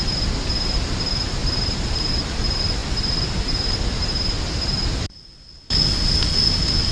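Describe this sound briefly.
Steady chorus of rainforest insects, a continuous high, finely pulsing trill over the hiss of a camera-trap microphone.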